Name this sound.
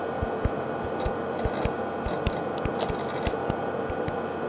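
ambience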